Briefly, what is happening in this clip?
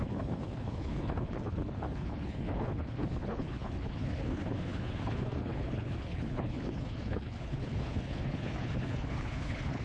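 Steady wind rumble on the microphone from riding, with a vehicle running underneath.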